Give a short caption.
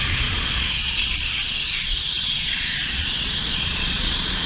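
Go-kart engine running continuously at racing speed, heard on board the kart, with a steady low drone and a constant hiss of noise over it.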